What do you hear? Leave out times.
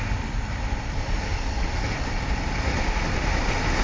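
Kawasaki ZX-10R sportbike ridden at a steady speed: a constant rush of wind on the rider's microphone, with the inline-four engine running underneath.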